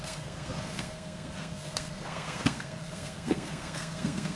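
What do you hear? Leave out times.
Steady room hum with soft rustling of gi fabric and bodies shifting on a grappling mat, as two jiu-jitsu players change position.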